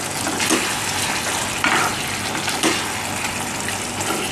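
Chicken pieces frying in a thick yoghurt and chilli gravy in a non-stick kadhai, a steady sizzle, while a spatula stirs them, knocking sharply against the pan three times.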